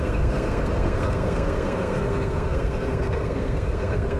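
Rieju RS3 NKD 50cc two-stroke single-cylinder engine running at steady revs while riding, its note holding an even pitch. Wind rushes over the microphone beneath it.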